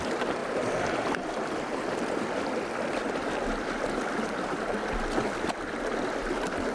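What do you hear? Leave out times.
A small mountain creek rushing steadily, with scattered clicks, knocks and scuffs from footsteps and trekking poles as a hiker crosses it.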